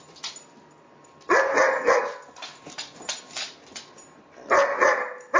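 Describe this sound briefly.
German shepherd puppy, about four to five months old, barking in a temper tantrum.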